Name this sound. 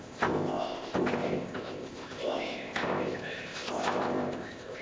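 wrestling ring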